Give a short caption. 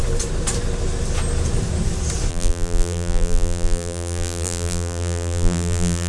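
Hyundai New Super Aerocity city bus engine running at idle, heard from inside the cabin as a steady low hum.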